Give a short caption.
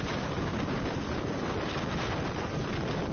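Mi-8 helicopter running at full power on the pad and lifting off: a loud, steady rotor and turbine noise with a thin high whine above it, and wind from the rotor downwash buffeting the microphone.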